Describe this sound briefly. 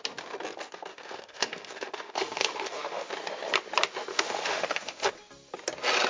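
Cardboard box and clear plastic clamshell packaging being handled and pulled apart: a continuous run of crinkling, rustling and irregular clicks.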